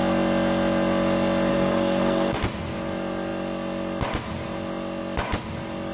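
A pneumatic nail gun firing nails into a wooden beam three times, each shot a sharp double crack, about one and a half seconds apart. Under the shots a brushless oil-free air compressor hums steadily and drops quieter about two and a half seconds in.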